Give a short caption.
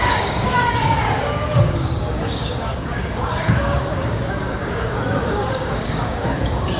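A basketball bouncing on a hardwood gym floor during live play, echoing in a large gym, with spectators' voices and shouts throughout.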